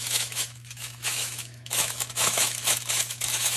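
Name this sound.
plastic bag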